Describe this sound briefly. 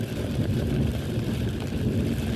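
Steady cabin noise inside a car driving in heavy rain: the engine running low and the tyres hissing on the wet road.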